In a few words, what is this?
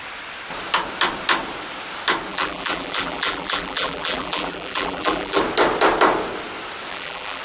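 hammer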